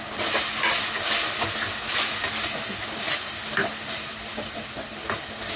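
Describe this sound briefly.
Mutton mince and chopped tomatoes sizzling in hot oil in an earthenware pot, stirred with a wooden spoon.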